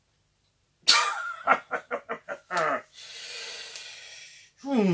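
A man's short laugh of quick rhythmic pulses about a second in, then a long, noisy breath out, ending in a low groan that falls in pitch.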